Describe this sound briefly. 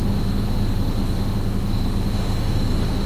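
An idling engine hums steadily.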